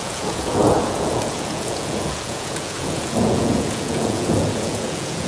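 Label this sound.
thunder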